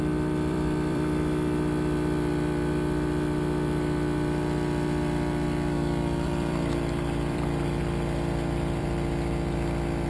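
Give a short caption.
Boat engine running steadily as a low, even drone.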